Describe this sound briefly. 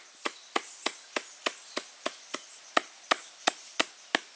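Wooden club knocking wooden stakes into hard dirt.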